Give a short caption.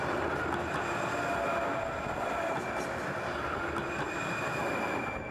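Valley Metro light rail train passing close by at track level.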